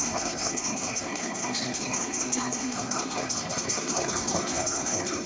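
Very large compressed-air-started diesel generator engine running steadily, with an even, rapid mechanical clatter.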